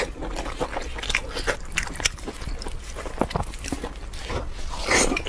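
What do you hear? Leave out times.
Close-miked biting and chewing of braised pork hock, with a dense run of short mouth clicks and snaps, and gloved hands pulling the meat apart.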